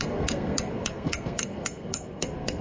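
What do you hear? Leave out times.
Hammer tapping a plastic spile into a tap hole in a maple trunk.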